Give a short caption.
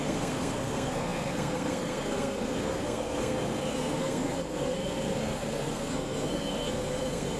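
Police helicopter's rotor and turbine engine running loud and steady as it hovers down and touches down on its skids.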